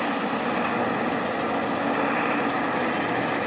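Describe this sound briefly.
Diesel engines of a loading excavator and twelve-wheel dump trucks running.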